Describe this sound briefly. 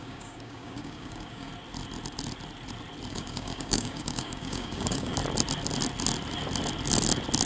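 Wind rushing over a bike-mounted camera's microphone.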